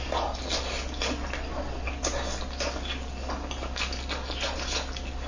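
Close-up eating sounds: chewing on soft, tender braised pork and chopsticks clicking against the bowl, heard as irregular sharp ticks over a steady low hum.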